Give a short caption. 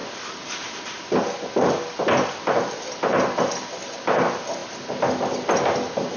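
Dry-erase marker writing on a whiteboard.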